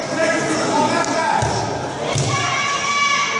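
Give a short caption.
Repeated thuds of feet and bodies striking tatami mats during an aikido bout.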